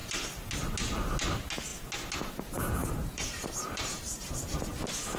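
Chalk writing on a blackboard: faint, irregular taps and short scratches of the chalk, about three a second.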